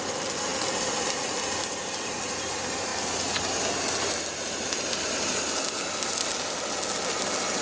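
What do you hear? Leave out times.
Portable gas stove burner hissing steadily under a pan of pasta, with the food steaming and crackling as it cooks.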